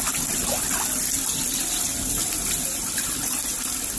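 Water pouring steadily from a koi pond's waterfall spout into the pond, with a few small splashes from children moving in the water.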